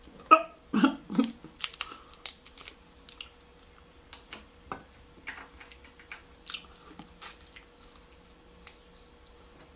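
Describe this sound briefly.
Snow crab shell being cracked and picked apart by hand, with scattered sharp crackles and clicks and some chewing.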